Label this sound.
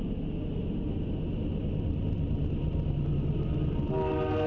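train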